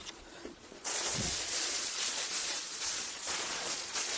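Plastic bag rustling and crinkling as it is handled, starting suddenly about a second in with a dull thump just after, then a busy run of crisp crackles.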